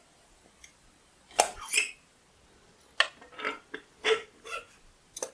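Second piston rings being pushed down into the cylinder bores of a Toyota 5E-FE engine block with a piston: several short metallic clicks and scrapes, spaced irregularly, with quiet between them.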